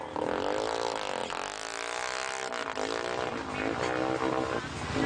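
ATV engine revving up and down again and again as it fights through a deep, flooded mud hole, with mud spraying from the spinning wheels.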